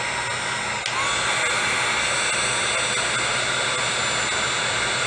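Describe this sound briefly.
Hot-air blower running steadily, a fan hiss with a high whine, heating heat-shrink tubing over a soldered butt connector.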